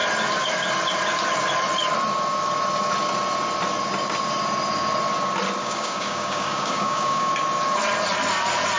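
A metal-cutting machine tool working a metal part, giving a steady high-pitched squeal. The squeal shifts slightly in pitch about one and a half seconds in and shifts back about seven and a half seconds in.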